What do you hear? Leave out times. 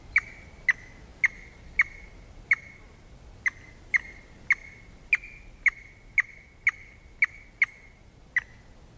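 Eaglet calling over and over.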